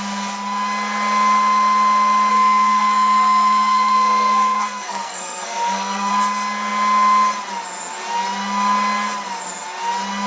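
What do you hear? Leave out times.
Table-mounted wood router running at high speed with a steady whine.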